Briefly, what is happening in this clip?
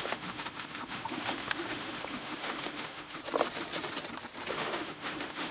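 Guinea pigs chewing cucumber and shuffling through wood-shaving bedding: an irregular, continuous crackle of crunching and rustling clicks.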